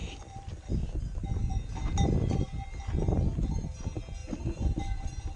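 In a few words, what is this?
cowbell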